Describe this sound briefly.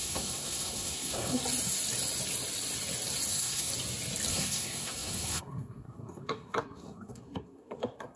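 Kitchen sink tap running as wooden spoons are rinsed under warm water.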